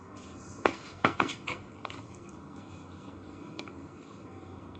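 A steel spoon stirring liquid in a plastic bowl of tamarind water with chopped tomatoes and coriander: a quick run of four or five light knocks and clinks against the bowl about a second in, then only faint sloshing.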